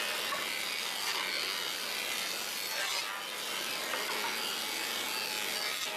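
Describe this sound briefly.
A thickness planer planing a wooden board, a loud, steady noise of the cutter head shaving wood.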